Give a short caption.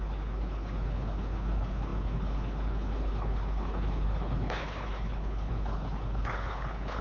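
Table tennis rallies: the ball clicking off the paddles and the table in quick back-and-forth runs, over a steady low hum.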